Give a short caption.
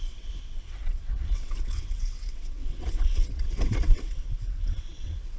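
Wind rumbling on the microphone over a plastic sit-on kayak, with a few knocks and water splashes as a fish is handled over the side.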